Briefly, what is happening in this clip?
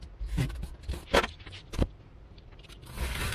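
Craft knife blade drawn through a sheet of 3 mm Depron foam along a steel ruler: short scratchy cutting strokes at irregular intervals, with dull knocks as the ruler and foam sheets are moved and set down.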